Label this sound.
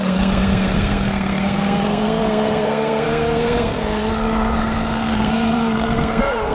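nitro RC engine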